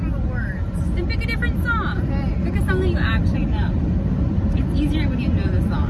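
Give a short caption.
Steady low rumble of road and engine noise inside a moving car's cabin, with women laughing and making scattered voice sounds over it.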